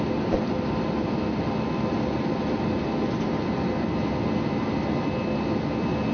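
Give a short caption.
Steady cabin drone of an Airbus A320-214 in flight: its CFM56 turbofans and the rushing airflow, heard from a window seat over the wing, with a few faint steady whining tones.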